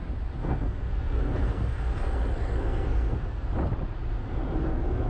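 A truck's engine and road noise heard from inside the cab while cruising: a steady low rumble, with a few light knocks.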